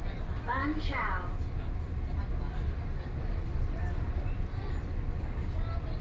Wanhua District - Taiwan Railway
from Taipei station to Wanhua Station, Sony PCM D50 + Soundman OKM II
Taipei City, Zhongzheng District, 小南門, 12 August 2013